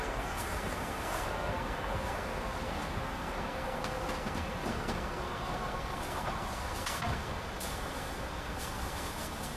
Poznan, Gen. Maczka housing estate - sorting garbage
a lady sorting her trash before putting it in the garbage cans. languid Sunday ambience around apartment buildings. high-heeled steps. friend approaches with rolling suitcase at the end of the recording.
Poznan, Poland, March 2014